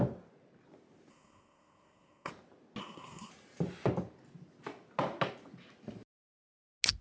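Handling noise on a desk as a keyboard is slid out from under a laptop stand and things are moved around: light knocks, taps and rustles, then a quick run of sharp clicks near the end.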